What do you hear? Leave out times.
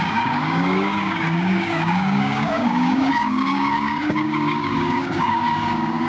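Several drift cars sliding sideways under power: engines revving up and down over and over, with continuous tyre squeal.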